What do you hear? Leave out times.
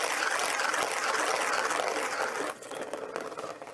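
Plastic ball rolling fast around the circular plastic track of a cat scratcher toy, a steady rolling rattle.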